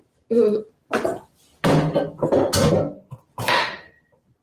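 A person's voice in about five short stretches with gaps between, too indistinct to make out words.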